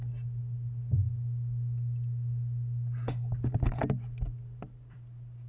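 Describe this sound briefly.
Steady low hum of a submerged aquarium filter pump, heard underwater through a camera housing.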